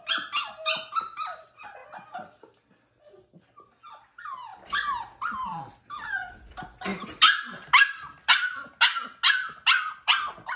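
A 5-week-old pitbull-husky mix puppy yipping and barking in quick runs of short, high calls, with a short pause early on, then some longer sliding calls and about two barks a second to the end. These are protest calls from a puppy unhappy about being kept inside.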